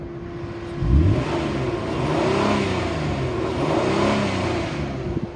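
2012 Ford Explorer's 3.5-liter V6 idling, then revved twice from about a second in, the pitch climbing and falling back with each rev. It revs up smoothly and sounds good, a healthy engine.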